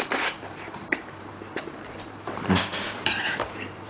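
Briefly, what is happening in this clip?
Close-miked chewing and crunching of battered fried pork (tangsuyuk), with many short sharp clicks and crunches.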